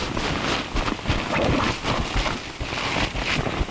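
Irregular rustling and soft knocks of tent fabric and bedding as two dogs and a person shift about in a small tent, with a few sharper clicks clustered around a second or two in.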